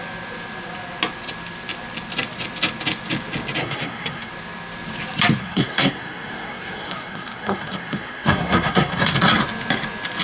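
Light clicks and taps of a smartphone's display module and metal frame being handled and worked with tweezers on a silicone mat. Two louder knocks come about five seconds in as the phone is moved, and a quick run of small clicks comes near the end as small parts are placed with the tweezers.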